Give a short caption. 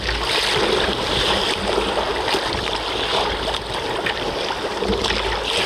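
Rough, choppy sea water splashing and slapping against a sea kayak's hull in heavy rollers, with gusts of headwind buffeting the microphone.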